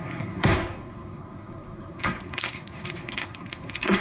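A knife cutting down through a baked cauliflower pizza crust onto a parchment-lined baking sheet: one loud knock about half a second in, then a run of sharp taps and clicks as the blade meets the pan.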